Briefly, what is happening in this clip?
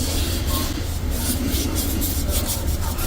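A cloth rubbing over an etched amber glass bottle, buffing Rub 'n Buff into the etching.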